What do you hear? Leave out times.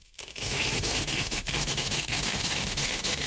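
Velcro hook-and-loop strips being peeled apart in a series of tearing rips with pauses between.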